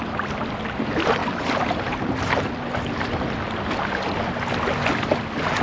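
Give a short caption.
Water splashing and sloshing around a kayak on the open sea, with wind buffeting the microphone: a continuous crackling wash at a steady level.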